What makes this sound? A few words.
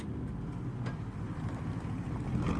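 truck engine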